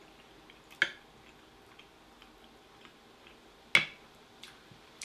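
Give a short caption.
A spoon scooping food from a glass dish, clicking and tapping sharply against the glass a few times.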